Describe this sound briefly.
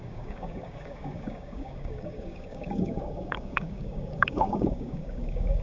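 Scuba divers' exhaled air bubbles heard underwater.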